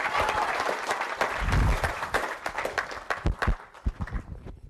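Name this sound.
applause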